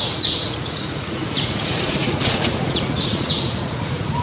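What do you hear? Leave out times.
A bird calling over and over.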